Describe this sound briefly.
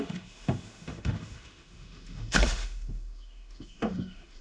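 Several irregular knocks and thumps as fish and gear are handled in a small fishing boat, against a low rumble.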